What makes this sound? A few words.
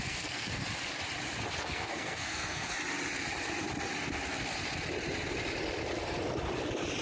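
floodwater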